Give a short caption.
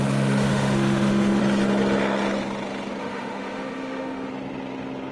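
AgustaWestland A109 twin-turbine medical helicopter at takeoff power, with steady low rotor tones, a high turbine whine and heavy rotor noise as it lifts off and climbs.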